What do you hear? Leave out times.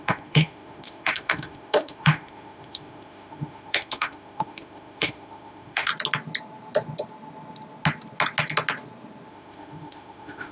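Computer keyboard typing, keystrokes coming in irregular bursts of quick clicks with short pauses.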